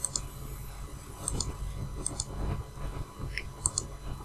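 Computer mouse clicks: four short click pairs, each a button press and release, spread over a few seconds, over a low steady hum.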